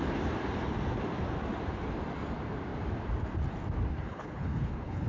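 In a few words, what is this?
vehicle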